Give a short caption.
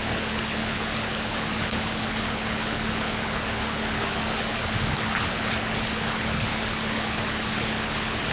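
Steady rain falling on wet pavement, with a steady low hum underneath.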